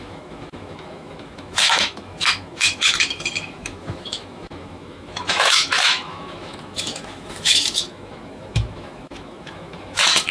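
Plastic toy sniper rifle firing ball bullets and being worked by hand: several bursts of sharp plastic clacks and snaps. The loudest come about two seconds in, midway and near the end, with quiet between.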